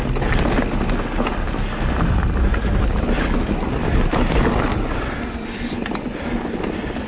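Wind buffeting an action camera's microphone as a mountain bike rolls fast down a dirt trail, with tyre noise and frequent clicks and knocks from the bike rattling over bumps. It grows a little quieter near the end.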